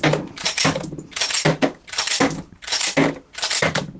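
Glock 43 pistol's slide racked by hand about seven times, roughly every three-quarters of a second, each cycle a sharp metallic clack as a live 9mm round is extracted and ejected from the Shield Arms Z9 9-round magazine.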